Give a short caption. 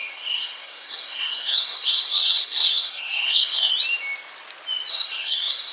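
Songbirds chirping and singing in quick, varied phrases throughout, over a steady rush of falling water.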